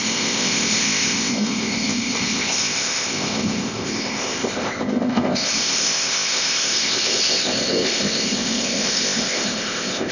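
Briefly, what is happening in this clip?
Indian Railways WCAM-series electric locomotive and its train rolling past close by into a platform: loud wheel rumble and squeal on the rails with a steady low hum.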